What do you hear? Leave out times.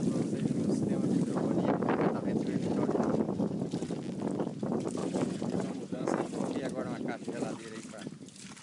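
Wind buffeting the microphone in a loud, steady rumble, with indistinct voices in the background.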